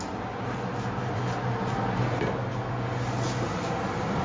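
Light kitchen handling of a metal baking tray and a ceramic dish, with a few faint clicks and knocks, over a steady low hum.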